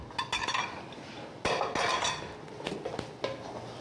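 Wooden spoon knocking and scraping against a nonstick pot while stirring a thick paste: a scatter of short clicks and knocks, loudest about two seconds in.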